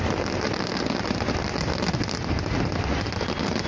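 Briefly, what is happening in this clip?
Fireworks going off without pause: a dense run of pops and crackles over a steady rumble.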